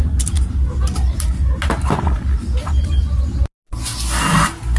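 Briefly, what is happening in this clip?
Light clicks, taps and scrapes of a water pump motor's metal housing, end cover and fan being handled and fitted together on a tabletop.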